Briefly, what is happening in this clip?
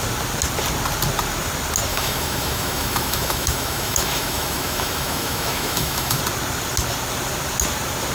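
Computer mouse clicking: about eight sharp, single clicks at irregular intervals, over a faint low room hum.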